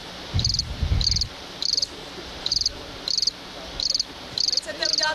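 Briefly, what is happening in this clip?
A cricket chirping steadily.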